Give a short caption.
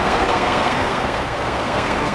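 Heavy rain pouring steadily on a Land Cruiser LJ70's body and windscreen.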